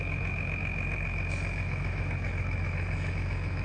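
A river cargo barge's diesel engine running steadily at close range as the barge passes: a deep, even drone with a steady high whine over it.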